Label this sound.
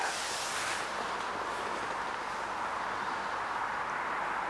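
fishing pole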